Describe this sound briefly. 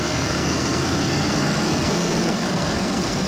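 2002 Gradall's Cummins ISB-190 turbocharged inline-six diesel engine idling.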